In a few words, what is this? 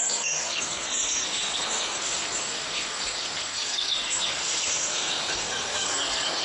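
wind chime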